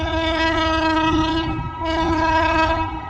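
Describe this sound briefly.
WAP4 electric locomotive's air horn honking in long, loud blasts, alternating between a lower and a higher note, as the train approaches at speed.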